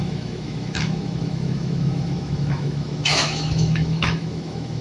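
Low steady electrical hum with a few faint clicks; the loudest, a short sharp click, comes about three seconds in.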